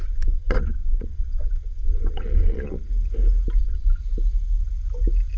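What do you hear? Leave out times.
Muffled underwater sound picked up by a submerged camera: a steady low rumble, with scattered clicks and knocks and irregular gurgling swells of water movement.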